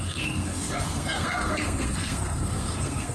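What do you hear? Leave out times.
An animal calling in short bursts a few times.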